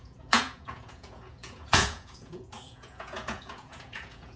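Plastic lid latches on an Aquatop CF500UV canister filter being snapped shut: a sharp click about half a second in and a louder knock about two seconds in, then softer plastic knocking.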